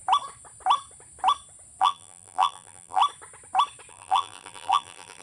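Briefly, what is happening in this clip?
Recorded watercock call played on a loop from a small speaker as a trap lure.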